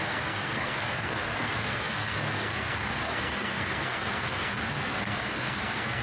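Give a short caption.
Fountain jets splashing into a basin: a steady rush of falling water.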